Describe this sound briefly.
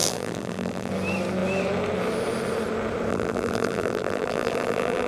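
Veteran Sherman electric unicycle riding on asphalt: a steady rush of knobby off-road tire and road noise, with a faint hub-motor whine that slowly rises in pitch as it gathers speed.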